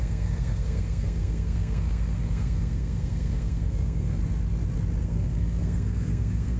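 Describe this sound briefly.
Twin radial engines of a 1952 Beech 18, heard loud from inside the cockpit. They run steadily.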